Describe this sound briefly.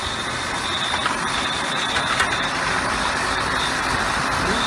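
Engine of an earthmoving machine running steadily as it works.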